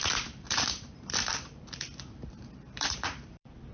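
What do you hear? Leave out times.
Hand pepper mill grinding black peppercorns.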